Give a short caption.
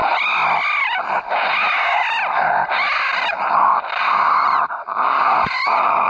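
Raccoon brawl call, the sound of grown raccoons fighting: harsh snarling and growling almost without pause, broken by several squeals that rise and fall in pitch. It is used to bring raccoons in.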